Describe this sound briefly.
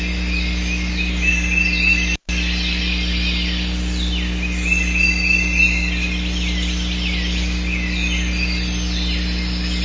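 Dawn chorus of birds singing faintly.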